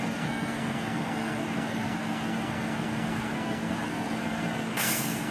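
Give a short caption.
Heavy truck engine running steadily to power a truck-mounted Hiab knuckle-boom crane's hydraulics, with a constant low drone.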